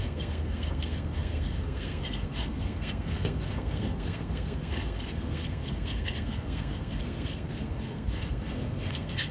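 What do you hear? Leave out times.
Wooden rolling pin rolling dough flat on a tiled counter.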